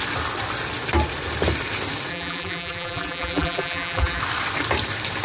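Chicken pieces sizzling in a thick sauce in a frying pan as a wooden spoon stirs them, with a steady sizzle and several short knocks of the spoon against the pan, the loudest about a second in.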